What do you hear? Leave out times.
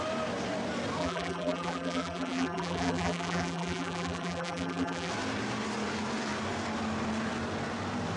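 Several hobby stock race cars running hard around a dirt oval, their engines continuous with pitch rising and falling as they go through the turns.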